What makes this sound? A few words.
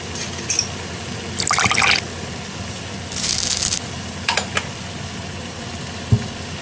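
knife chopping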